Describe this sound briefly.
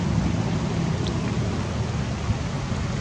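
Steady, even hiss of outdoor background noise, with a few faint ticks.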